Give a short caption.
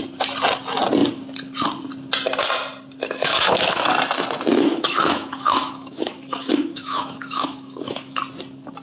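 A thin sheet of ice being bitten and crunched, the shards crackling sharply as they are chewed, in repeated bouts of bites.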